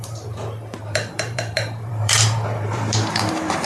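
Scattered light clicks and taps of a small plastic spoon and a small bottle of ube flavoring being handled and capped over a bowl of batter. A low steady hum underneath stops about three and a half seconds in.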